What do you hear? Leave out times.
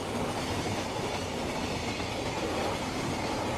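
Container freight wagons running past close by, a loud, steady rolling rumble of wheels on rail.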